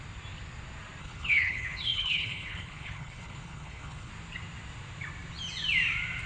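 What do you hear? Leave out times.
Birds calling.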